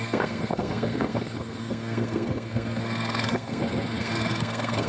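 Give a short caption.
Helicopter running on the ground with its main rotor turning: a steady, loud hum.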